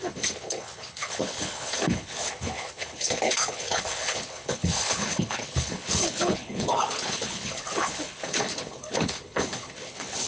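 Irregular knocks, scrapes and rustling as the wooden catch board of a manual overhead RV bunk is pulled back by hand to free the bed, with cloth rubbing close to the microphone; the sharpest knock comes about two seconds in.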